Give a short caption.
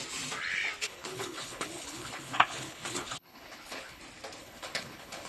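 Grinding block knocking and rubbing on a grooved grinding board, crushing green chillies into a paste.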